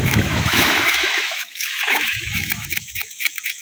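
A knife scraping scales off a fish on a wooden board in quick rasping strokes. A low rumbling noise underneath dies away about a second in.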